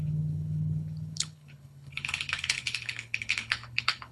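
Typing on a computer keyboard: a few scattered key clicks, then a quick run of keystrokes in the second half.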